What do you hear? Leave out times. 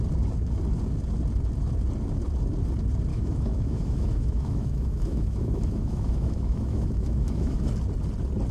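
A vehicle driving on a gravel road, heard from inside the cabin: a steady low rumble of engine and tyres on gravel.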